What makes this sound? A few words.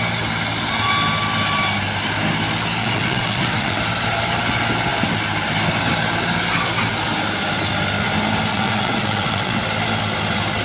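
tractor engine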